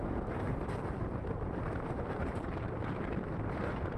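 Passenger express train running at speed: a steady rush of wheel and track noise, with wind buffeting the microphone held out at the side of the coach.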